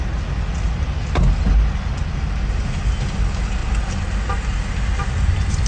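Steady low rumble of a helicopter flying past at a distance, with a single sharp knock nearly one and a half seconds in.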